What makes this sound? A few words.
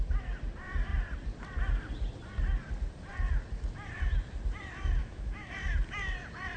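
crow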